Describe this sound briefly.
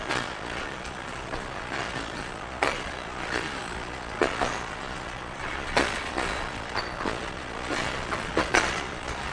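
Passenger train coach wheels rolling slowly over the track as the train departs a station: a steady rumble with irregular clicks and clacks as the wheels cross rail joints and points.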